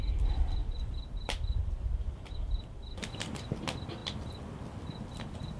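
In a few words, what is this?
crickets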